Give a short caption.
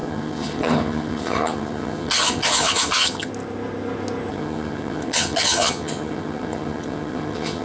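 Kitchen utensils clinking against a stainless steel bowl and saucepan: a few sharp clinks and short quick runs of tapping, over a steady low hum.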